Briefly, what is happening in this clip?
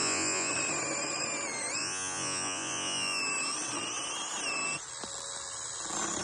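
Battery-powered 6-inch mini chainsaw running steadily and cutting through a small log.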